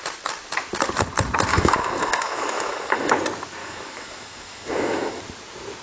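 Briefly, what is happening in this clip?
Paintball markers firing.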